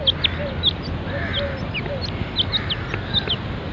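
Young partridges peeping: short, high chirps that drop quickly in pitch, a dozen or so at an irregular pace, mixed with a few soft, lower calls.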